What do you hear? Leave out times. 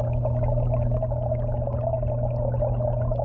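Aquarium pump and waterfall heard through an underwater camera: a steady low hum under a wavering, mid-pitched rush of moving water.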